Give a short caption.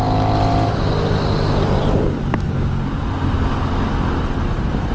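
A 2021 Honda Rebel 1100 DCT's parallel-twin engine running through a Coffman's Shorty slip-on exhaust, accelerating hard.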